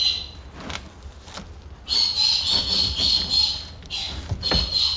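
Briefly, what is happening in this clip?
Chinese Crested puppies squealing in high-pitched cries.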